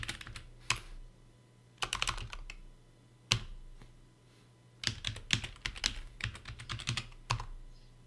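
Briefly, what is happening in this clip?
Typing on a computer keyboard in three quick bursts of keystrokes.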